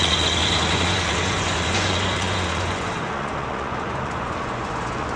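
1966 Ford Mustang's engine and exhaust running as the car pulls away at low speed; the low exhaust note fades as it gets farther off. The sound cuts off abruptly near the end.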